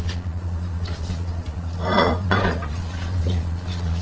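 Metal kitchen tongs clinking against a ceramic dish as they grip and lift beans: a few separate clinks, the loudest about halfway through ringing briefly, over a steady low hum.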